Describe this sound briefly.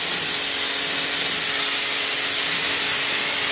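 A steady high-pitched whine over a low machine hum.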